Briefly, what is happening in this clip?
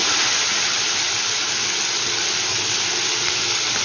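Raw prawns sizzling in hot oil in a kadai.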